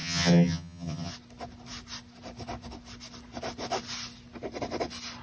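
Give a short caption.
Ballpoint pen scratching on sketchbook paper in many short, quick strokes as lines are drawn and gone over. The sound is faint.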